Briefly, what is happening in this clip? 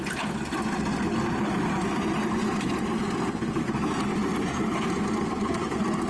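Diesel machine running a boom-mounted trenching cutter as it mills a cable trench through road gravel and soil, a loud steady churning over the engine.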